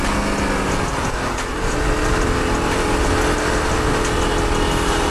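Bajaj Pulsar RS 200's single-cylinder 200 cc engine running under way in traffic, with heavy wind rumble on the camera's microphone; a steady engine note settles in from about halfway through.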